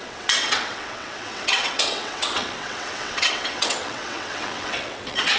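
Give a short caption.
Metal clamps and frame of a steel rotational-moulding boat mould clanking and clicking as they are handled. The clanks come irregularly, a dozen or more, sometimes two or three close together.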